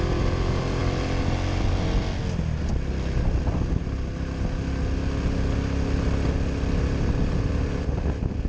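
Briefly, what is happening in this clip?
Honda Innova's single-cylinder 125 cc four-stroke engine pulling under load on a steep uphill climb.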